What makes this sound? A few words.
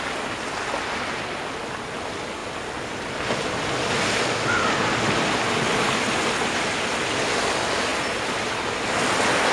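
ocean waves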